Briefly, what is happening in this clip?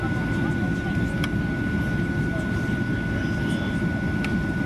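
Boeing 737-800 cabin noise during the descent: a steady, dense low rumble of engines and airflow with a constant thin high whine over it, unchanging throughout.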